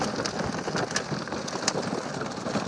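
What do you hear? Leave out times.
Child's battery-powered ride-on toy car driving over brick paving: a steady rattling rumble of its hard plastic wheels and drive, with many small clicks.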